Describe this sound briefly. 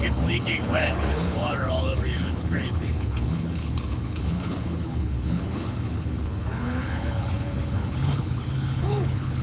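A race car's engine running at idle, a steady low rumble heard from inside the roll-caged cockpit, with a man talking over it.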